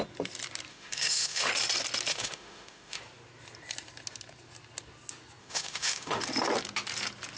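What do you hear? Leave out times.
Long steel screws clinking together as they are gathered by hand off a workbench and dropped into a plastic bag, in scattered clusters of small metallic clicks and rattles.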